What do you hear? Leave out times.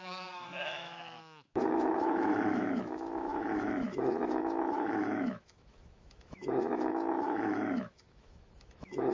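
A series of farm animal calls.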